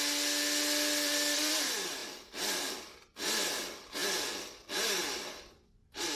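Loud electric blender chopping peppers in a little vinegar: one continuous run that winds down about two seconds in, then five short pulses, each a quick whir that spins up and dies away.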